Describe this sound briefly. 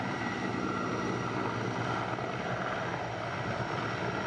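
Sikorsky S-64E Air-Crane helicopter hovering low while refilling through its snorkel from a portable water tank: loud, steady rotor and turbine noise with a constant high whine.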